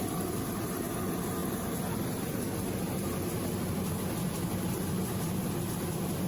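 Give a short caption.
25D combined rice milling machine running while it processes rice: a loud, steady mechanical drone with no let-up.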